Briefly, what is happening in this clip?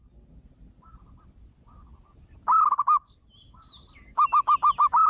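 Zebra dove (perkutut) cooing over and over.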